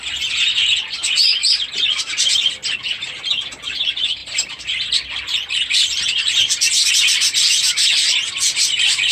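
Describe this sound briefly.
A flock of budgerigars chattering without a break, a dense mix of many overlapping chirps and short warbling calls.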